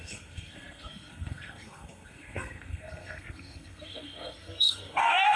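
A dog barking in a short, quick burst near the end, loud against a faint open-air background.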